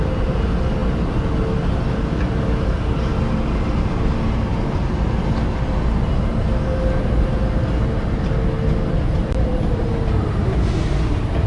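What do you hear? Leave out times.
Container gantry crane lowering a refrigerated container onto a truck trailer, over a steady engine rumble.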